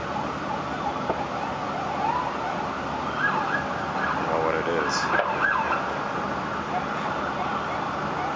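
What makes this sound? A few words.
siren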